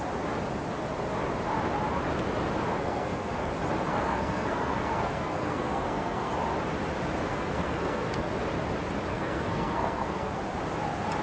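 Mountain wind blowing steadily, a continuous rushing noise with a faint wavering whistle.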